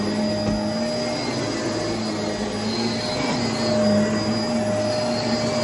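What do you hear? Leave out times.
Upright vacuum cleaner running on carpet: a steady motor hum and airflow rush.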